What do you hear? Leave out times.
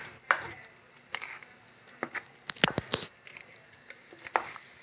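A utensil stirring a thick chocolate cream in a bowl, giving scattered light clicks and knocks against the bowl.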